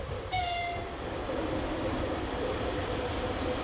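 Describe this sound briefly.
VL80s electric freight locomotive passing close by.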